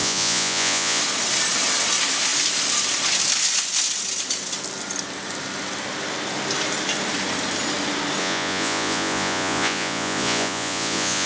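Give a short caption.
Demolition: a heavy machine's engine runs steadily while building material crunches, cracks and clatters as it is broken.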